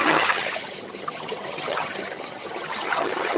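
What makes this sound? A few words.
water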